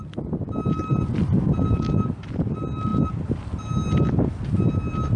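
Vehicle backup alarm beeping about once a second, five even beeps, over a loud low rumble.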